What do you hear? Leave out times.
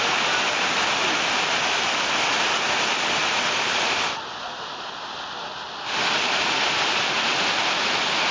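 Waterfall: a steady rush of water pouring over rock and splashing into the pool below.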